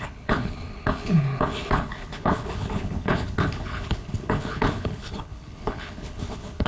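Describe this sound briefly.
Chalk writing on a blackboard: a run of sharp, irregular taps with light scratching between them as the letters are formed.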